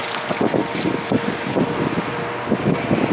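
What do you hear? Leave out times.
Gusty wind buffeting the microphone in irregular bursts, over a faint steady hum from distant approaching EMD diesel locomotives.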